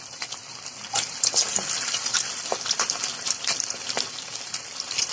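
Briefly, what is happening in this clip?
Semolina-and-potato fingers deep-frying in hot vegetable oil in a kadai: a steady sizzle with frequent sharp crackles and pops as the fingers are added one by one.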